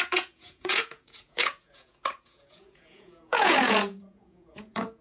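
Plastic pop tube fidget popping and crackling as its ribbed segments are stretched and bent: a series of short sharp pops. A louder, longer burst comes about three and a half seconds in.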